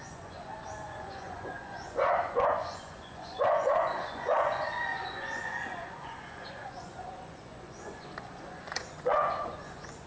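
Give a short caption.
A dog barking, six short barks.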